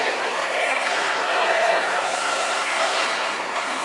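Indoor ice arena ambience: a steady, echoing babble of overlapping spectators' and children's voices, with no single voice standing out.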